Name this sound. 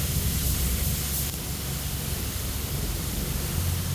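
machinery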